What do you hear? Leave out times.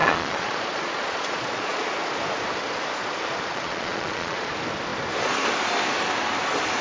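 Surf and wind on the shore mixed with the running engine of a MAN military truck driving off a landing craft's ramp onto the sand.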